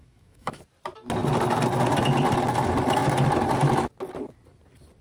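Basic household sewing machine running for about three seconds, stitching through the glove's fingertip fabric, then stopping suddenly. A light click comes shortly before it starts.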